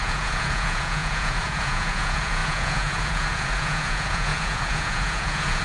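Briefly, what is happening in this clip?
Yamaha FZ6 motorcycle cruising at steady highway speed: a constant rush of wind and road noise over the even, low drone of its inline-four engine.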